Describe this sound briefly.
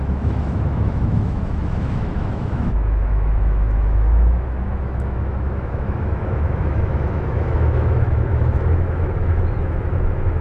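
Outdoor river recording.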